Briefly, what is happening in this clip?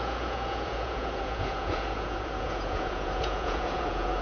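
A ČKD class 705.9 narrow-gauge diesel locomotive approaching.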